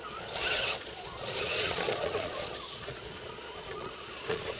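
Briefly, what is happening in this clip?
RC scale crawler trucks driving over a loose dirt mound, with short bursts of crunching and scraping as their tyres dig into soil and dry leaves several times.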